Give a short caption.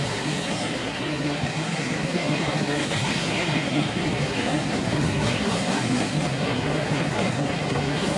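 Autorack freight cars of a CSX freight train rolling past at speed: a steady, loud noise of steel wheels running on the rails.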